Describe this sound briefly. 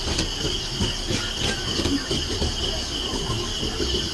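Steady high-pitched chirring of insects, with scattered soft knocks and scrapes of a hand hoe working dry soil.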